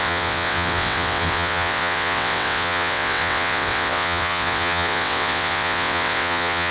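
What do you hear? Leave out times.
Shallow mountain river rushing over stones in a fast riffle: a steady hiss of flowing water.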